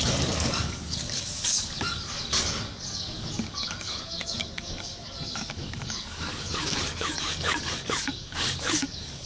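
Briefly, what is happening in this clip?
Water running from a hose through a plastic funnel into the plastic tank of a 5-litre hand-pump garden pressure sprayer, splashing and trickling as the tank fills.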